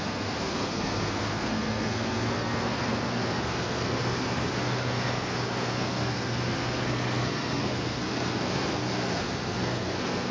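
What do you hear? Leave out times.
Diesel engine of a lifeboat launch tractor running as it drives along the road, its engine note shifting a few times, over a steady background rush of noise.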